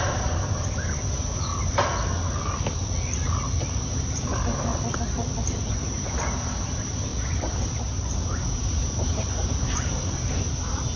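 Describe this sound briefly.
Chickens clucking on and off throughout.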